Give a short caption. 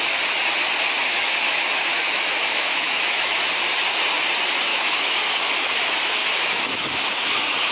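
The Krimml Waterfalls, a large mountain waterfall, rushing steadily.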